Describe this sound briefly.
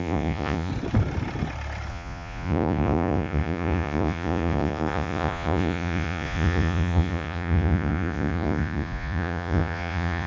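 Homemade four-wheel-drive tractor's engine running steadily while its front loader lifts brush.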